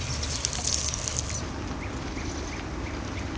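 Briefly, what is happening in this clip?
Paint roller loaded with wet paste rolled over a paper poster on a wall, making a sticky, wet crackle.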